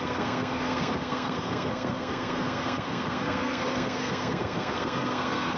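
Suzuki V-Strom 250 motorcycle engine running steadily at road speed, under heavy wind rush on an unshielded microphone.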